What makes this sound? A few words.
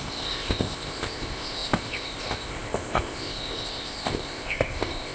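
footsteps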